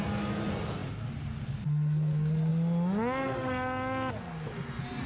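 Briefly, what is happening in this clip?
Snowmobile engine revving hard as the sled skims across open water.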